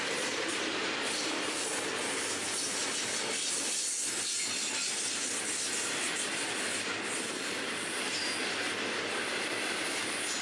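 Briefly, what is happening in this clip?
Florida East Coast Railway freight cars rolling past on the rails, wheels clicking over the rail joints.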